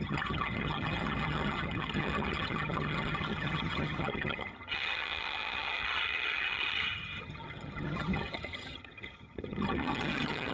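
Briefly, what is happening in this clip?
Scuba diver breathing through a regulator underwater.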